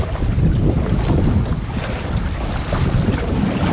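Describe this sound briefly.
Wind buffeting the microphone.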